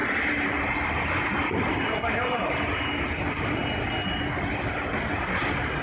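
Case-packing line machinery running: powered roller conveyors carrying cardboard cartons with a steady rattling noise over a constant machine hum. A single knock comes about one and a half seconds in.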